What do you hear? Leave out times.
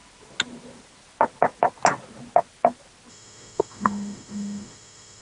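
Laptop keyboard keys clicking as a short phrase is typed: about fifteen separate key clicks in short, irregular runs.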